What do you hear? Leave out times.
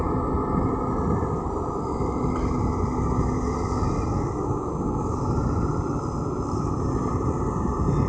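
LiuGong crawler excavator's diesel engine running steadily under load as the machine swings its boom and digs its bucket into soil.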